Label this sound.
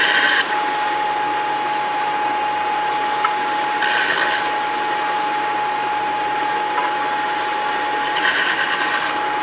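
belt sander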